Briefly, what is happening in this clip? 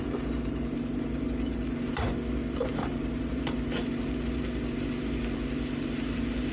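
Metal slotted spatula stirring chopped vegetables in a frying pan.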